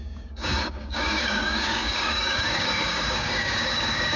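A power tool's motor runs steadily for about five seconds from about a second in, with a thin high whine that wavers in pitch as it works; a short knock comes just before it starts.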